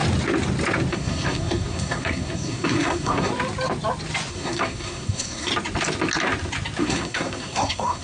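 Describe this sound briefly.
Irregular light taps and scrabbling of a small songbird hopping and fluttering against the walls of a clear plastic container cage, restless because it is not yet used to the cage. Other birds call in the background.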